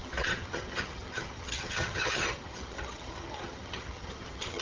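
Hand ratchet wrench clicking and metal tools clinking against a VW Beetle front axle beam as a bolt is worked on the upper side. Irregular clicks, with a cluster of louder ones about two seconds in.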